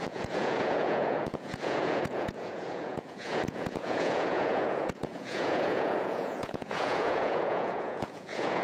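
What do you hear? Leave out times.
A firework fuse hisses.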